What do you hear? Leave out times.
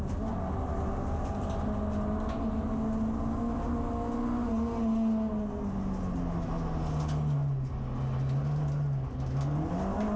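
Classic rallycross car's engine at racing revs, heard from inside the stripped cabin over a heavy constant rumble.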